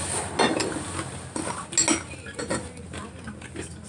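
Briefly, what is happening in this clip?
A metal spoon clinking and scraping against ceramic bowls and plates while eating, with a few scattered sharp clinks.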